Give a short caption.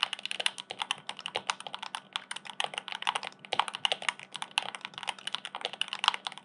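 Continuous typing on an AM Hatsu split ergonomic mechanical keyboard with stock Icy Silver switches and Angry Miao Glacier keycaps: a dense run of keystroke clacks.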